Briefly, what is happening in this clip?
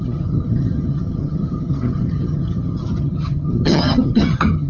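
Electric potter's wheel motor humming steadily as the wheel spins during trimming.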